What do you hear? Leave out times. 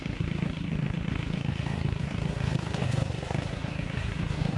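Tekna TR 60 wheeled string brush cutter's 6.5 hp petrol engine running steadily at working speed, with its trimmer line head spinning.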